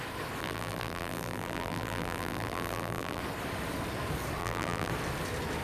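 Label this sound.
rushing noise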